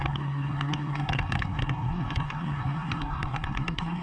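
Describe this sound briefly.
A vehicle's engine running steadily while driving, its pitch shifting a little now and then, over road noise, with scattered light clicks and knocks.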